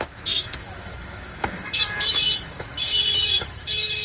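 Busy street traffic with a steady rumble and vehicle horns tooting several times, short and high-pitched. Three sharp knocks cut through it, the loudest near the end.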